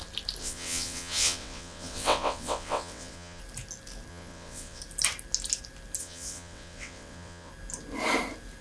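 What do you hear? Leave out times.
Close-miked eating sounds of soy-sauce-marinated raw lobster.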